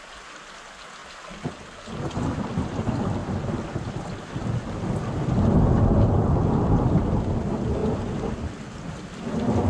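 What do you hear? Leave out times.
Rolling thunder over steady rain.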